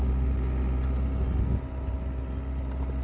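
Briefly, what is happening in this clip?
Volvo excavator's diesel engine running steadily under load while its skeleton bucket digs through soil and dry stalks, with a few brief cracks of stalks and roots breaking.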